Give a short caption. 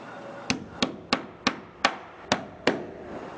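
Hammer driving nails through a metal truss plate into a wooden roof-truss joint.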